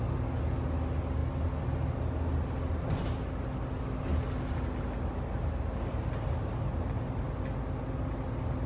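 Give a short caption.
Volvo B7TL double-decker bus running under way, heard from inside the upper deck: a steady low engine drone. A few brief knocks and rattles from the body come through at intervals.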